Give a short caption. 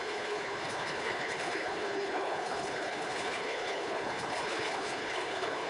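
Passenger coaches of a long-distance express train rolling past close by at speed: a steady loud rumble and clatter of wheels over the rail joints, with a faint thin wheel squeal.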